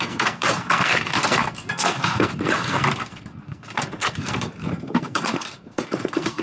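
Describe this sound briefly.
Vinyl siding panels being unlocked and pulled off a wall: irregular clattering, knocks and plastic snaps throughout.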